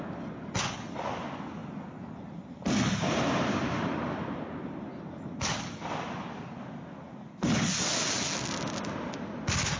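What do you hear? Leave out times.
Aerial firework shells bursting.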